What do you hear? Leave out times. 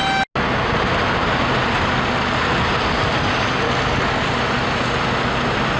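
Steady, even rushing noise of a firefighting operation: fire engines running and a water jet from an aerial ladder playing on a burning roof.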